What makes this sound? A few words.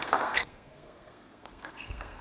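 applause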